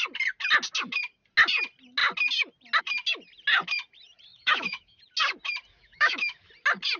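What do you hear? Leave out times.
Grey francolin hen and chicks calling.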